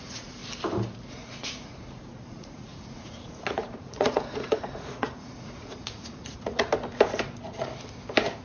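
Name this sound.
robot vacuum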